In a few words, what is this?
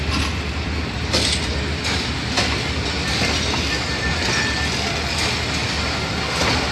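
train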